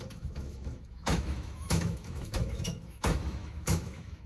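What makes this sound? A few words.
dog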